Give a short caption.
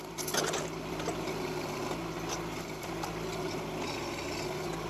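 NT18K mini excavator's engine running steadily as it works its boom and bucket, with scattered sharp cracks and knocks of wood and sheet metal being pulled apart.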